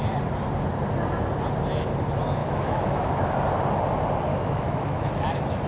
Port Wentworth, GA, USA - Georgia Welcome Center
The parking lot of a Georgia welcome center/rest stop. Cars, trucks, birds, and people can all be heard.
[Tascam Dr-100mkiii, on-board uni mics]
Georgia, United States, 28 December 2021, 12:29